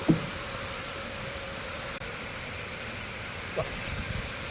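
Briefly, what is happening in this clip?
Steady hum and hiss of sawmill machinery.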